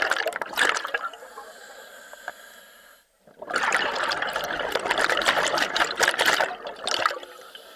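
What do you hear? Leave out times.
Scuba diver breathing through a regulator underwater.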